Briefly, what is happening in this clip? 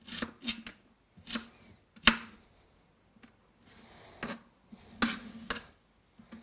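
Kitchen knife chopping an onion on a plastic cutting board.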